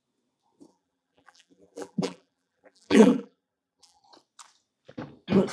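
Mouth noises of a person drinking from a plastic cup and chewing: short gulps and breaths in separate bursts. The loudest burst comes about three seconds in, and another strong one comes near the end.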